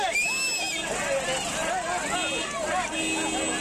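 Excited crowd of many people talking and shouting over one another at once, with a few high calls near the start.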